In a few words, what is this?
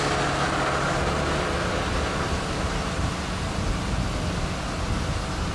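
vehicle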